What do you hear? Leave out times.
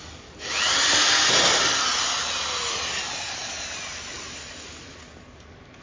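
Power drill drilling out a pop rivet in a metal screen-door frame.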